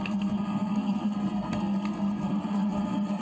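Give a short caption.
A steady, motor-like drone with a strong constant hum and fainter tones above it, its pitch wavering slightly now and then but never stopping.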